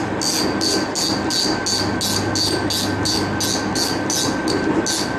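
Spinning reel's drag being adjusted by hand, its clicker ticking evenly about three times a second as the drag is set neither too tight nor too loose.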